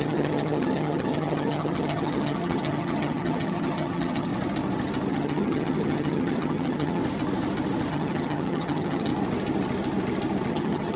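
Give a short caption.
A 37-ton twin-turbocharged diesel engine running steadily, with a fast, even beat of firing strokes.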